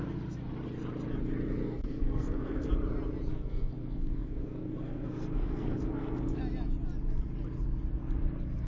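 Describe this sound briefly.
North American Harvard IV's Pratt & Whitney R-1340 Wasp nine-cylinder radial engine and propeller on a display pass.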